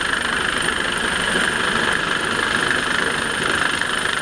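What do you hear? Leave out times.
HM Coastguard AgustaWestland AW139 helicopter hovering low overhead during a winch transfer.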